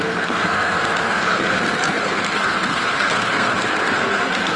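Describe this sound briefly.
H0-scale model freight train, headed by a model diesel locomotive, running past close by: a mechanical whirring of motor and gears with light clicking of wheels on the track.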